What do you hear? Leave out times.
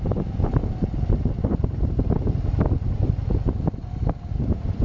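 Harley-Davidson motorcycle riding at low speed, its engine rumble mixed with heavy wind noise buffeting the camera microphone.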